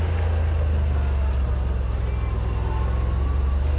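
Yamaha Wolverine RMAX side-by-side's parallel-twin engine running steadily under way on a dirt trail, a low, even drone heard from inside the cab.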